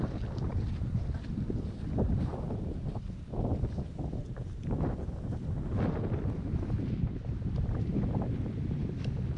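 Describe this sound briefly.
Wind buffeting the camera's microphone: a loud, gusty rumble that swells and eases.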